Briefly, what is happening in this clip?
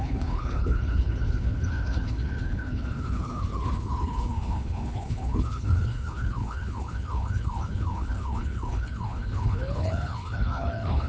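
Fire engine's siren heard from inside the cab while driving.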